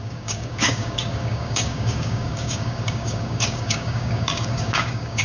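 A person eating close to the microphone: chewing and lip-smacking, heard as irregular wet clicks and smacks. A low steady hum runs underneath.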